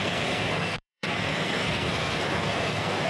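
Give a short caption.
Workshop din of metal lathes running in a copper-ware factory, a steady mechanical rumble and clatter of metal being worked.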